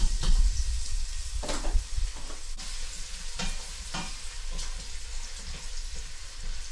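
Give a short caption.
Chopped red onions sizzling as they drop into hot palm oil in a stainless steel pot.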